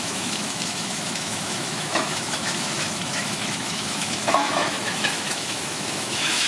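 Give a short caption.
Mushrooms sizzling in a stainless steel sauté pan over a gas burner.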